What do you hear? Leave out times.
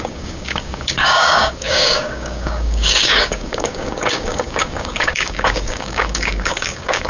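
Close-miked chewing of a mouthful of rice mixed with spicy seasoned cockles (bul-kkomakjang) and crushed seaweed: a steady run of small wet clicks and crunches.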